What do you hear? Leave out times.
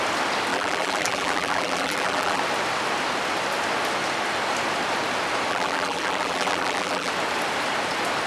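Heavy rain falling steadily.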